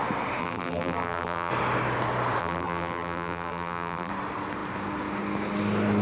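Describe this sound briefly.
Jet airliner engines heard through torrential rain.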